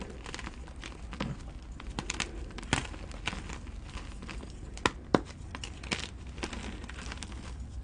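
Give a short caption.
Blocks of gym chalk being crunched.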